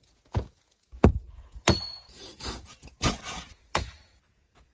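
Woodworking on logs: four heavy knocks and thuds, the loudest a little over a second in, with stretches of scraping between them.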